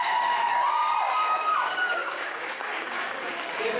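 Crowd applauding, with a voice holding one long high call over the clapping for about the first two seconds, stepping up in pitch before it fades.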